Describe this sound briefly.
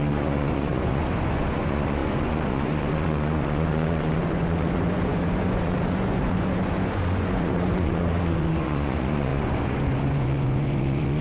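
Motor and propeller of a radio-controlled model Cessna, heard from the onboard camera: a loud, steady buzzing drone over a rushing noise.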